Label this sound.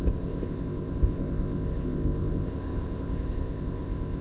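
car engine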